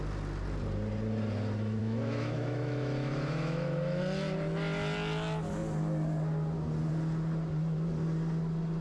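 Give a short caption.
Modified race car's engine heard from inside the cabin while lapping a wet circuit.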